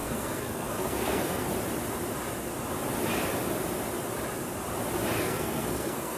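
Concept2 indoor rowing machine's air-resistance flywheel fan whooshing, surging with each drive stroke at about one stroke every two seconds and easing on the recovery.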